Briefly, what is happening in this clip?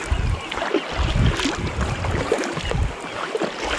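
Kayak paddles dipping and pulling through calm sea water in repeated strokes, the blades splashing alongside an inflatable tandem kayak.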